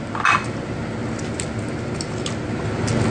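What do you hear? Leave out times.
Close-up mouth sounds of eating saucy chicken wings: small wet clicks and smacks of biting and chewing.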